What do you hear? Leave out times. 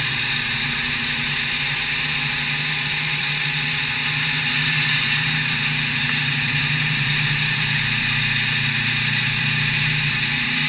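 CNC machine running a machining pass on a metal part: a steady high spindle whine, with lower motor tones that shift in steps several times.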